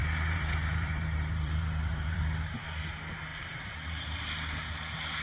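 Engine of a small snow-clearing compact tractor with a front plow blade, running at a steady pitch over a steady hiss.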